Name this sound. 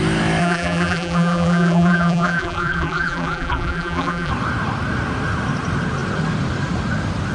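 siren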